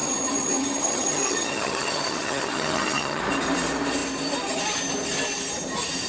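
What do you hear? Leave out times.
Green first-generation diesel multiple unit running along the track, a steady rumble of wheels on rail with shifting high-pitched wheel squeal over it.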